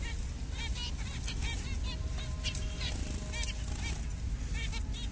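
A group of zebra finches calling: many short, repeated calls, several a second and often overlapping, over a steady low rumble.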